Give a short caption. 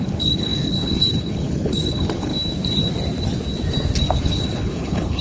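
Flock of sheep and goats grazing.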